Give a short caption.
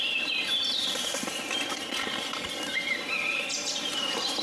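Birds chirping in the background, many short high notes overlapping, with a few light clicks.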